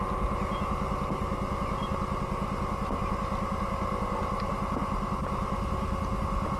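Steady low hum and hiss with a constant mid-pitched tone, broken by a few faint ticks; no bird call is heard.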